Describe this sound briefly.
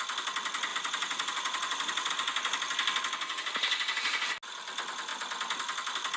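Tinny, rapidly pulsing engine putter of a small auto-rickshaw engine sound, steady throughout with no bass.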